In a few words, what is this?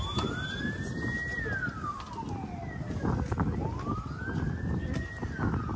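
siren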